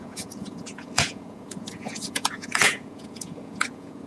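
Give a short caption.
Trading cards being handled and laid down on a cloth playmat: a few short, sharp card snaps and taps.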